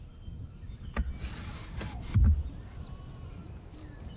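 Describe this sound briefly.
Birds chirping and singing in a quiet outdoor background.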